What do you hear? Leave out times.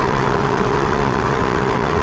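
Steady car driving noise: an even rush of road noise with a faint engine hum.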